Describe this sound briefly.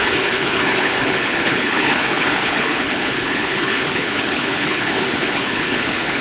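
Red-date (jujube) washing and air-drying line running steadily: water spraying from the washer's spray bars and motor-driven centrifugal blower fans blowing air over the conveyor. It makes a continuous loud noise with a few faint steady whining tones over it.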